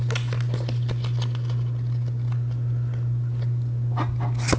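Pokémon trading cards being handled and sorted: scattered light clicks and rustles, busier near the end, over a steady low hum.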